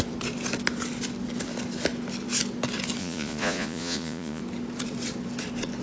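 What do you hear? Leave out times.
Trading cards being flipped through one at a time in the hand: a steady run of light, irregular clicks and slides of card stock, over a faint constant low hum.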